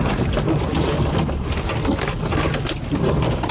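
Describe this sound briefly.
Hyundai Galloper 4x4 forcing its way through dense brush: its engine runs steadily at low speed while branches and twigs scrape, crackle and snap against the bonnet and bodywork in a constant irregular clatter.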